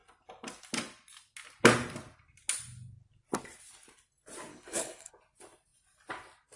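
Unpacking handling noises: a laptop power adapter and its cable set down on a table and packaging handled, an irregular string of short knocks and rustles, the loudest knock about one and a half seconds in.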